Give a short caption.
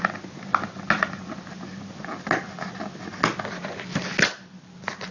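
A cardboard graphics-card box being handled and opened: a string of sharp clicks and taps.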